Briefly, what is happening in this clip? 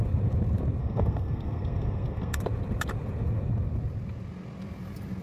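Car started with the ignition key.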